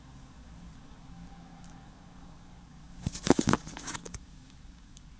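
Handling noise while a keyboard is being screwed back together: a few faint clicks, then a short cluster of sharp clicks and knocks about three seconds in, over a low steady hum.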